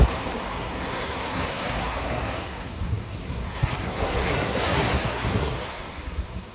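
Sea surf and wind: a continuous rush of waves that swells and eases several times, with gusty wind rumbling on the microphone.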